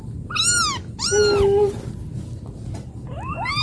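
Kittens meowing in high, short cries, a couple of separate calls and then several overlapping near the end.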